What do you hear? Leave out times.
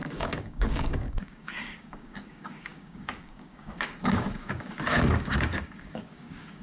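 Hand work under a car: irregular clicks, scrapes and knocks from a screwdriver driving self-tapping screws into the plastic front splitter and air dam.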